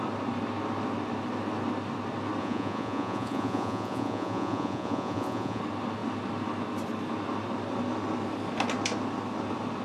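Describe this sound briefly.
Metal lathe running while a clamp-type knurling tool rolls a knurl into a turning metal bar, with its two knurl wheels gripping the bar top and bottom.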